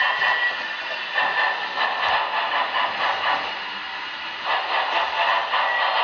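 HO scale model train running along the layout track, a steady whirring rattle of motor and wheels with a thin steady whine and a level that rises and falls.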